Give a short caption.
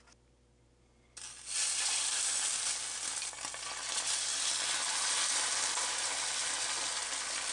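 A corn mixture frying in hot oil in a cast iron skillet.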